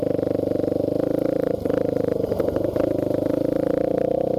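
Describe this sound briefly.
Honda dirt bike's engine running at a fairly steady speed while the bike is ridden, with many sharp clattering knocks over the engine note.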